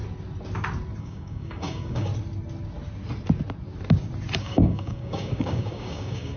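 Magazines being handled on a shop rack: a faint paper rustle, then four sharp knocks and taps in quick succession a little past the middle, the last the loudest.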